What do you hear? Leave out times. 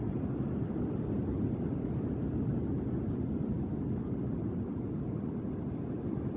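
Surf washing up and running back over a flat sandy beach, a steady rush of breaking waves.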